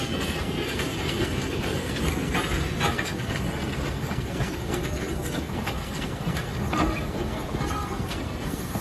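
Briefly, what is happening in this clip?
Narrow-gauge steam tank locomotive hauling coaches, approaching and running close past, growing gradually louder as it nears.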